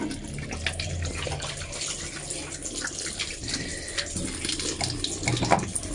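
Water running from a tap into a sink basin, with splashes as cupped hands scoop water up to wash the face, most clearly near the end.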